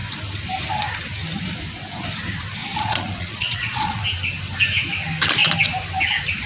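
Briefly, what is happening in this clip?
Birds chirping.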